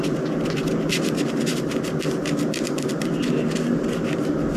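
Quick, irregular scratching of a small tool on a paper map as one mountain symbol is filled in, faint and dry.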